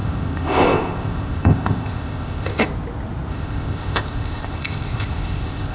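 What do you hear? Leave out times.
Scattered light clicks and knocks of kitchenware being handled, glass measuring jugs set down and stove controls touched.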